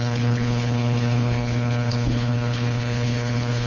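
Steady low electrical mains hum, with a faint click a little over two seconds in.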